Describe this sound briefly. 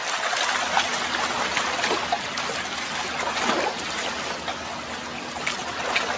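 Lake water lapping and trickling steadily, with many small splashes.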